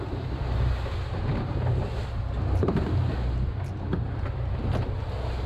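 Wind buffeting the microphone on a fishing boat at sea, over a steady low rumble of boat and water noise, with a few light knocks.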